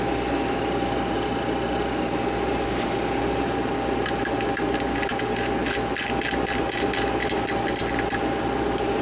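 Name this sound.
screwdriver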